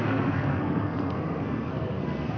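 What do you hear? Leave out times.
Street traffic passing close by: vehicles swell and fade one after another.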